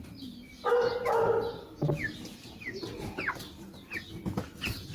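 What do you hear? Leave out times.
Chickens squawking and flapping their wings as they are caught and held by the legs: short, high, falling calls throughout, with three louder bursts of squawking and fluttering.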